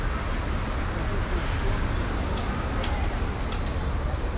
Sao Paulo, Praca da Liberdade